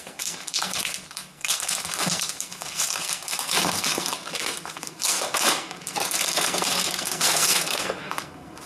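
A clear plastic wrapper around a stack of cards being opened by hand. It crinkles and crackles irregularly, then eases off near the end.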